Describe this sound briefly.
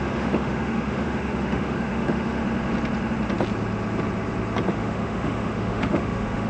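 Pickup truck's engine and road noise heard from inside the cab while driving.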